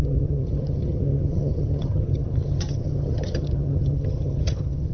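Wind rumbling on the microphone, with a handful of light clicks and clinks of fishing rods and tackle being handled and carried, mostly in the second half.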